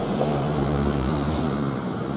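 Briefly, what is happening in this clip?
Street traffic.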